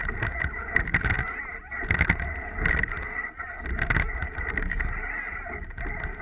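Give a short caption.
Rowing eight under way, heard from the bow: water rushing along the hull.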